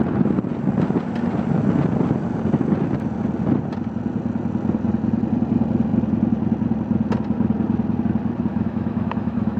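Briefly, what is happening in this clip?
Harley-Davidson V-twin motorcycle engine running under way, heard from on the bike.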